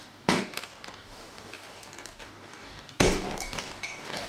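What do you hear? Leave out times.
Packaged merchandise and a T-shirt being tossed onto a leather footstool and sofa: a few separate thumps and clatters.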